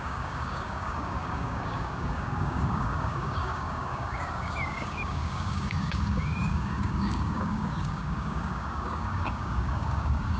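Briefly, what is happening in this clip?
Domestic hens clucking softly as they forage, over a low steady rumble, with a few sharp clicks.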